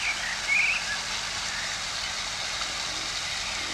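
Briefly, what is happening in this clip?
Steady splashing of a pond's spray fountain.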